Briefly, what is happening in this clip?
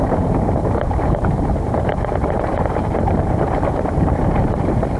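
Mountain bike ridden over rough trail: a steady rumble of wind on the microphone and tyres, with frequent sharp clicks and rattles from the bike.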